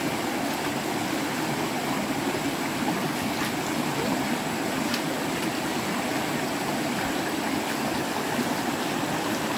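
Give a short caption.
Steady rushing of running water, like a stream.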